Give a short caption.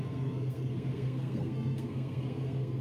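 ATR 72 turboprop's engines and six-blade propellers running steadily while the aircraft taxis, heard from inside the cabin as a loud, even low drone with a faint steady whine above it.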